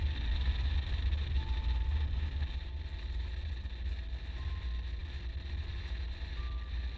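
Motorcycle being ridden at a steady pace, its engine and wind making a heavy, constant rumble on the microphone over an even hiss of wind and tyre noise.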